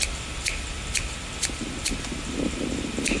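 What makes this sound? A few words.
finger snapping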